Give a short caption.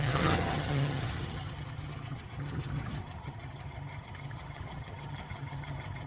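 1972 MGB's 1.8-litre B-series four-cylinder engine idling steadily.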